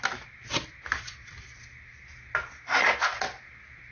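Oracle cards being handled and set into a slotted wooden card stand: about six short, sharp taps and clicks of card on wood, the loudest and longest about three seconds in.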